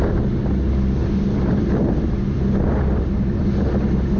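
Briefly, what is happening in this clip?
Sightseeing boat's engines running with a steady low drone, with wind buffeting the microphone in irregular gusts and the churning wake hissing behind the stern.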